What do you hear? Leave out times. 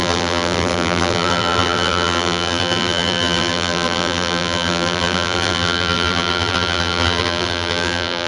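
JCB Fastrac tractor driving fast across a paddock, heard from inside the cab: a loud, steady mix of diesel engine and tyre noise.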